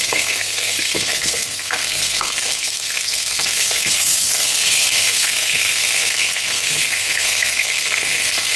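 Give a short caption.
Sliced onion frying in hot olive oil in a frying pan: a steady sizzle, stirred with a wooden spatula that gives small clicks against the pan now and then.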